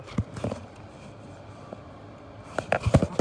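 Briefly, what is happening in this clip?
A kitten pawing and scratching at the cardboard around a hole in a box, close to the microphone: an irregular run of scrapes and knocks.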